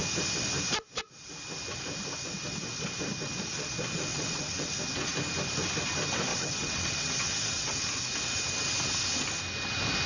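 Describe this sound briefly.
Steam locomotive NM25 running under way, heard from on board: a steady loud hiss of steam over the noise of the moving train, with a faint steady whistling tone throughout.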